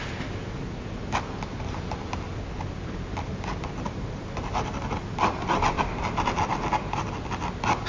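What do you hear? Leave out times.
Ink pen scratching on rough 300 lb Arches watercolour paper in short sketching strokes.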